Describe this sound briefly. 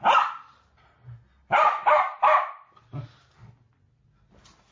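West Highland White Terrier barking in play.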